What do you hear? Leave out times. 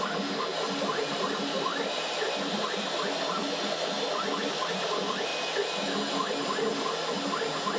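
CNC router spindle running steadily while its cutter mills a pocket in a green foam block.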